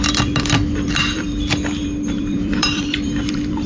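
Metal spoon clinking against a ceramic plate while scooping noodles in gravy: a few light clinks in the first second, a sharp one a little after a second in, and another near three seconds. A steady hum runs underneath.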